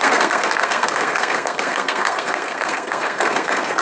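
Audience applauding, many hands clapping together, gradually fading toward the end.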